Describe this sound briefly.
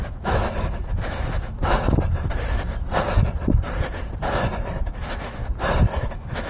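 A runner's hard, rhythmic breathing close to the microphone, panting in and out at an even pace over a constant low rumble.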